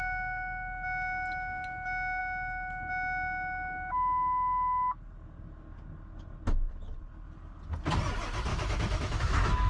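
A truck's warning chime dings steadily about once a second, then gives one longer single tone. A few seconds later the engine cranks, fires and settles into a steady idle.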